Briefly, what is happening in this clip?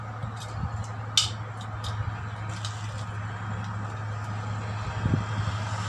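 Steady low hum with scattered sharp clicks and knocks as a motorcycle wheel and its tyre are handled and worked on the rim by hand.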